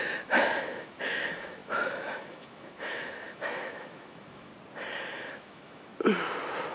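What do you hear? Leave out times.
A woman breathing hard under exertion while rowing a dumbbell.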